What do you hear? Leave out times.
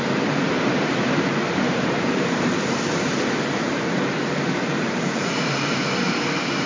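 A Sydney Trains K-set double-deck electric train runs into an underground platform with a loud, steady rumble of wheels and motors, echoing in the station.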